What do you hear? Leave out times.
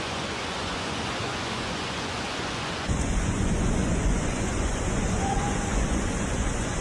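Torrential wind-driven rain in a violent storm, a dense steady hiss.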